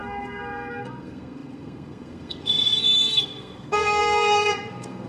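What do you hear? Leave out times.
Car horns honking in street traffic, three honks of different pitches.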